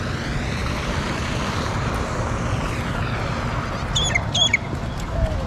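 Two short high-pitched bird chirps a little past four seconds in, over a steady outdoor rushing noise with a low rumble.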